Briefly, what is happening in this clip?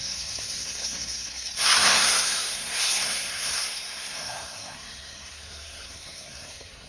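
Hot ghee tempering (tadka) with cumin and red chilli sizzling as it meets the kadhi.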